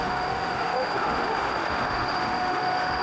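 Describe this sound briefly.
Two large electric-powered scale model tandem-rotor helicopters (1/7-scale CH-113 Labrador / CH-46 Sea Knight, Kontronik Pyro 850 motors, 2.2 m rotors) flying together: a steady high whine from the drives over continuous rotor noise.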